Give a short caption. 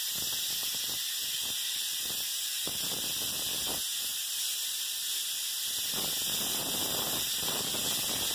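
Binks 7E2 air-atomizing texture spray gun hissing steadily as it sprays orange peel drywall texture.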